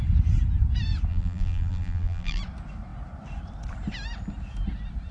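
Birds calling in three short series of honking notes, about one and a half seconds apart, over a steady low rumble.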